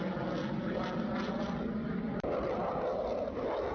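Fighter jet flying overhead, its engine noise loud and continuous, turning harsher about two and a half seconds in.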